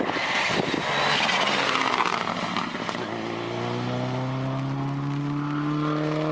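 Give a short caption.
Rally car engines at full throttle.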